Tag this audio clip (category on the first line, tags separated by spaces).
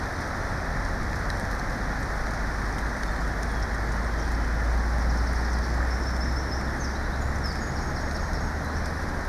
Soundscapes > Nature
phenological-recording raspberry-pi artistic-intervention soundscape field-recording weather-data Dendrophone sound-installation data-to-sound